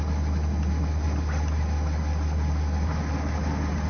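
Bambu Lab A1 Mini 3D printer running a print: a steady low hum from its motors and fans.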